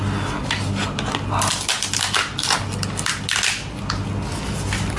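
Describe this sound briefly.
Cooked lobster shell cracking and crunching as it is pulled apart by gloved hands: irregular sharp cracks and crackles.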